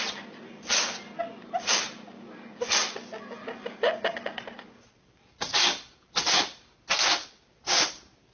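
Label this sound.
cat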